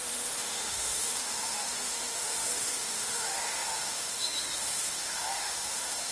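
Honeybee buzzing as it flies between flowers. The wing hum swells and fades in several passes, rising and falling in pitch.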